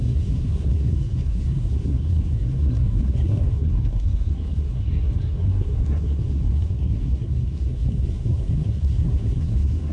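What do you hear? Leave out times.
Steady low rumble of a car's tyres and engine heard from inside the cabin while driving on a gravel road, with scattered clicks and knocks throughout.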